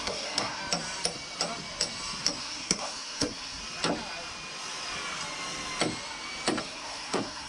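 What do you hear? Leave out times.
Hand hammer striking a steel rod to drive it into a wooden beam.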